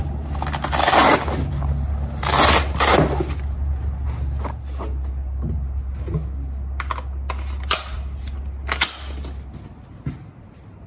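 Gear handling: a magazine pouch is pulled open with two rasping bursts, then come several sharp clicks from the magazine and the Kel Tec Sub 2000 carbine being handled and loaded, over a steady low hum.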